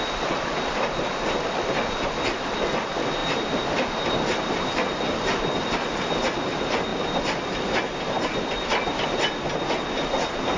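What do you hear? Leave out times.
Durango & Silverton narrow-gauge steam train crossing a steel truss bridge, heard over a steady rushing noise.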